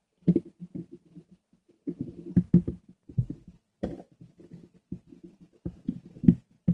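Handling noise from a plastic multimeter case: irregular clicks and knocks as a 9 V battery is seated in its compartment and the back is pressed shut, the loudest knock about six and a half seconds in.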